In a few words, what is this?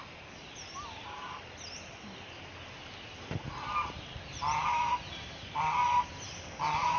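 animal calls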